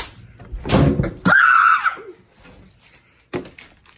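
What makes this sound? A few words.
snack bag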